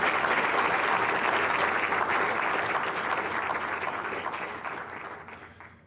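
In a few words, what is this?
applause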